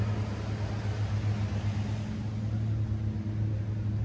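Thai longtail boat's engine running steadily and loud: a low drone with a hiss over it.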